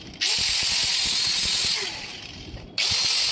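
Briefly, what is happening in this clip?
Angle grinder running with its disc ground against a steel part of an old hand drill, a steady high hiss, heard turned down low.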